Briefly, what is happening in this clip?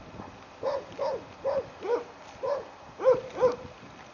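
A dog barking repeatedly in short, often paired barks, with a few brief pauses.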